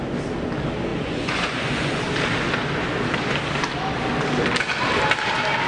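Ice hockey play heard from the stands: skates scraping and carving on the ice in bursts, a few sharp clacks of sticks and puck, over a steady murmur of the arena. A steady tone joins in about halfway through.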